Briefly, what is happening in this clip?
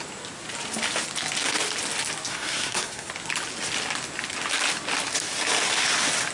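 Plastic wrap and packing tape on a parcel being cut and torn open by hand.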